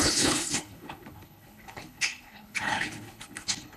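A person slurping sauced oysters off a skewer: a loud slurp in the first second, then quieter wet chewing with small clicks and smacks of the mouth.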